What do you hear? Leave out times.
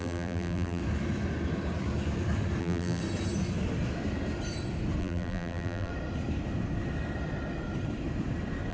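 Freight cars of a CSX mixed freight train rolling past, a steady loud rumble of steel wheels on rail.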